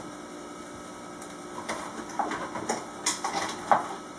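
Scattered light clicks and taps from utensils and containers being handled while soap colourant is prepared. They come a few at a time from about one and a half seconds in and stop before the end.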